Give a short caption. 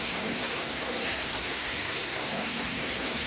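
Water pouring and splashing from an overhead splash-pad shower fountain onto the wet floor: a steady, even hiss of falling spray, with faint voices in the background.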